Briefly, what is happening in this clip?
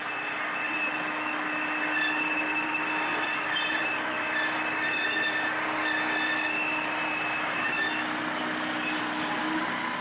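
Small diesel shunting locomotive running as it hauls a train of wagons past, getting steadily louder as it nears.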